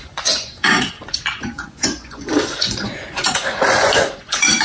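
Irregular light clicks of chopsticks and spoons against ceramic bowls, with slurping and eating of noodle soup.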